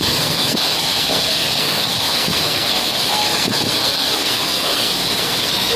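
Outdoor ambience at a lake: a steady high hiss, with a few faint knocks and short faint chirps scattered through.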